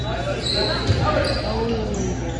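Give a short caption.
Indoor volleyball play.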